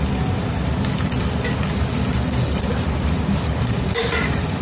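Mashed boiled potatoes sizzling in a pan of hot oil tempered with cumin and green chilli, stirred with a spoon. A single sharp knock on the pan about four seconds in.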